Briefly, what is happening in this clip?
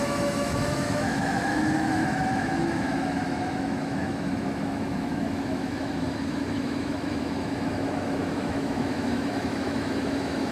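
Passenger train passing behind a MÁV class 480 Bombardier Traxx electric locomotive.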